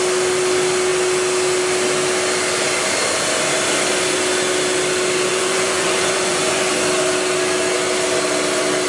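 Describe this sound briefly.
A large electric blower runs steadily in the workshop: an even rush of air with a steady motor hum over it.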